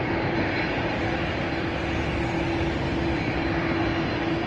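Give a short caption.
Airbus A320 jet engines running at idle with a steady whine, as the airliner holds at the runway end before its takeoff roll.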